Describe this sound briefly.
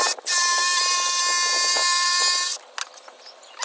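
DeWalt cordless jigsaw cutting a vinyl floor plank, its motor and blade giving a steady high whine.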